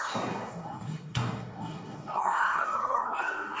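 A child's voice in a long falling cry, with a sharp thump about one and a half seconds in.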